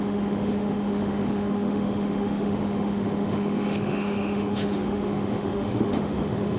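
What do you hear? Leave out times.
A steady low mechanical hum.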